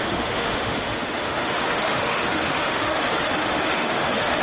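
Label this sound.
waterfall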